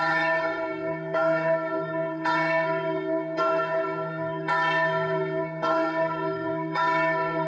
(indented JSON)
{
  "title": "Poschiavo, Schweiz - Morgen einläuten",
  "date": "2016-09-30 07:00:00",
  "description": "Poschiavo erwacht mit Glockenklang",
  "latitude": "46.33",
  "longitude": "10.06",
  "altitude": "1015",
  "timezone": "Europe/Zurich"
}